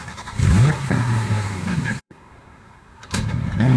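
A Porsche 911 GT3's flat-six is cranked by the starter and catches with a sharp rising flare, then settles to a steady idle. After a short quieter gap, a McLaren P1's twin-turbo V8 cranks and fires up near the end with a loud flare that falls in pitch as it settles.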